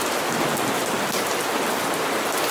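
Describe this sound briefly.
Steady gentle rain: an even hiss of rainfall with scattered sharp ticks of single drops landing.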